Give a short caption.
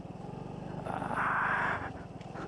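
Motorcycle engine running at low speed over a rough dirt road: a steady low hum with a regular wavering.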